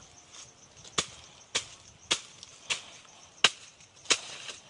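Machete chopping into brush and stems: six sharp strikes, about one every 0.6 seconds.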